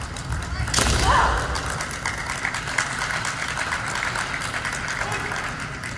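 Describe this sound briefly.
Kendo bout: fencers' kiai shouts, stamping footwork thudding on the wooden gym floor, and a few sharp cracks of bamboo shinai strikes, echoing in a large hall.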